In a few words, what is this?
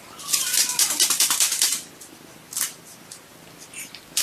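kitten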